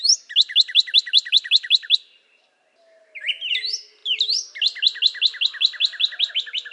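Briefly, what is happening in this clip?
Northern cardinal singing a repeated phrase.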